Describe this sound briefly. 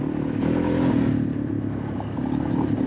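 Small vehicle engine running under way, its revs swelling and easing several times.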